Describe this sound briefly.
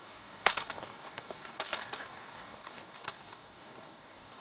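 Footsteps and small crackles on dry pine needles and twigs: scattered snaps.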